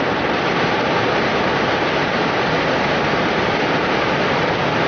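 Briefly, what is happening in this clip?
Niagara Falls: a loud, steady roar of water plunging and churning over rocks.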